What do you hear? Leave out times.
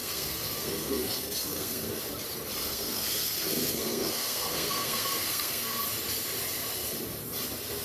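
Loaded iron-ore gondola wagons rolling past on a curve, steel wheels squealing against the rails with a steady rumble and hiss.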